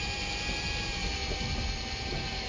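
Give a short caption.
Electric fishing reel's motor whining steadily as it winds in the line with a fish on; the whine starts suddenly.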